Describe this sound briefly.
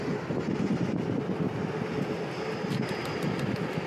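Wind buffeting the microphone in gusts, with a distant jet airliner's engines faintly heard as it rolls down the runway after landing.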